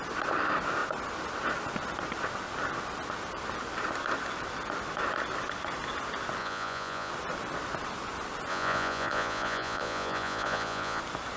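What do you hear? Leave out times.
Steady hiss with scattered sharp clicks and taps from handling fishing tackle: a baitcasting reel, line and bait.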